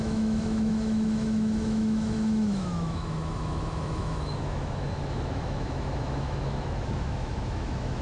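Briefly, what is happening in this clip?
Radio-controlled model airplane's motor and propeller running steadily, heard from the on-board camera with wind rushing over the microphone.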